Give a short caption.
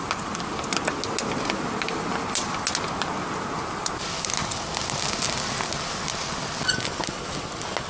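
Wood fire crackling in a small portable fire box, with many sharp, irregular cracks and pops.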